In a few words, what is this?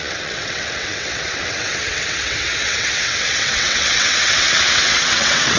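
firework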